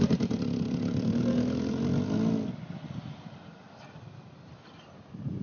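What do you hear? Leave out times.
Honda CR-V engine revving up and down as the SUV drives through loose sand, labouring for grip.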